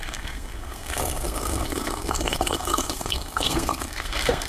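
A person drinking Coke Zero from a paper cup: sips and swallows of liquid, with a few small clicks.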